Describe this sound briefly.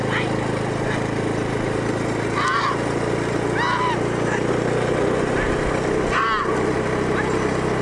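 Bullock cart race at speed: a motor vehicle's engine runs steadily under the rattle of carts and hooves, while drivers and onlookers give repeated short shouts and calls to urge the bulls on.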